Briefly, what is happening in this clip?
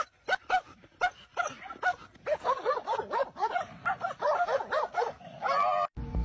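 Dogs barking in short, sharp barks.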